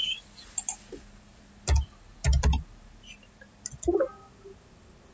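Computer keyboard keystrokes and mouse clicks: a scattered handful of separate taps and clicks, a few of them in quick succession, with pauses between.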